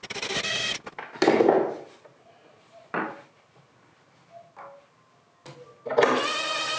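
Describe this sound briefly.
Cordless impact driver driving screws through a steel strap hinge into an oak board: a few short runs of the driver with handling knocks and rubbing between them.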